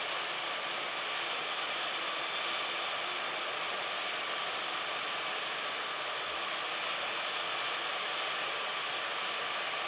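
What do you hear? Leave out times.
Jet aircraft turbine running steadily at the airport: a constant rushing hiss with a steady high whine.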